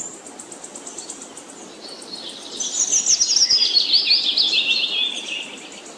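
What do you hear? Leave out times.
Birdsong: several songbirds singing overlapping high warbling and twittering phrases, with short lulls between runs.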